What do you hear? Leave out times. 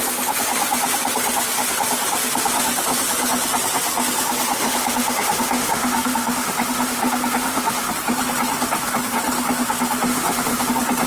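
Belt-driven motor, flywheel and alternator rig running together with a surface water pump: a steady machine hum with a fast fine rattle, mixed with the rush of water gushing from the pump's outlet.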